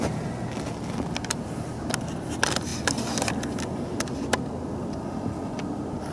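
Handling noise on a handheld camera: a scattering of short clicks and taps, most of them in the middle seconds, over a steady low background rumble.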